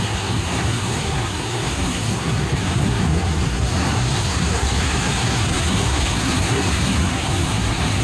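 Sea surf washing against a rocky shore, a steady rushing noise, with wind rumbling on the microphone.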